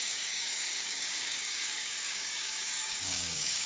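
Angle grinders grinding the rough edges of cast aluminium sculpture parts, a steady high whine and hiss.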